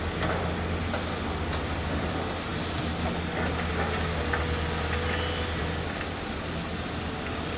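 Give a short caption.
Diesel engine of a crawler excavator running steadily under load as it digs soil, with a few sharp knocks from the bucket.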